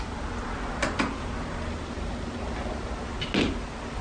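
A few light clicks as a laptop motherboard and its plastic case are handled: two close together about a second in, and a sharper knock about three and a half seconds in, over a low steady hum.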